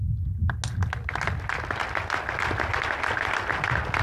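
Audience applauding: a few claps a little under a second in, quickly filling out into steady applause.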